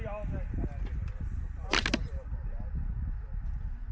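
Low rumbling handling noise as a scoped rifle is shifted and settled onto a rubber tire barricade, with a short sharp noise about two seconds in. Voices are heard in the first half second and briefly near the sharp noise.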